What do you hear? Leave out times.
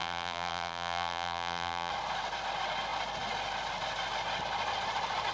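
Tractor engine running steadily under load while driving a manure spreader that flings solid manure out the back. The mechanical running sound is constant, with a thin steady whine.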